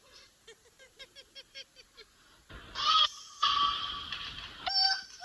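Young children squealing and shrieking in loud, high-pitched bursts from about halfway through. Before that comes a faint, quick run of short vocal sounds, about seven a second.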